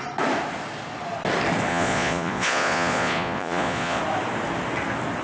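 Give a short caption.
Skateboard tricks on a metal handrail: several sharp clacks of the board striking the rail and the concrete.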